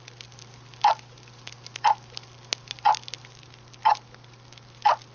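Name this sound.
clock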